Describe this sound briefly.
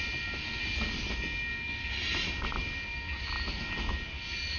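Freight train rolling past: a steady rumble and clatter of wheels on rail as the cars go by, with scattered clanks and a steady high-pitched tone throughout.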